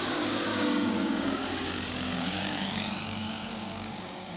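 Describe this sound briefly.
Giant-scale radio-controlled Boeing B-17 model's four propeller engines droning in a low flyby.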